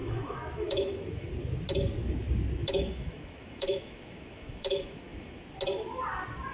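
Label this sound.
clock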